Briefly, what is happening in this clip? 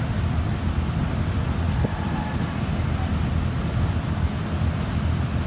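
Boat engine running steadily, a low drone, with wind buffeting the microphone.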